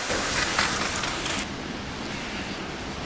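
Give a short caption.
Wood fire burning in a Solo Stove, a steady hiss with crackles.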